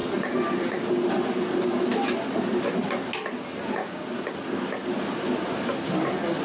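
A knife cutting small brinjals (eggplants) on a wooden chopping board: sharp, irregular knocks of the blade against the wood, about one to two a second, over a steady background din.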